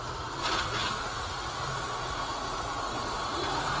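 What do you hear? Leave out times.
HO-scale TGV model train running laps around the layout: a steady motor whir and wheel-on-rail rumble that grows louder and quieter as it circles.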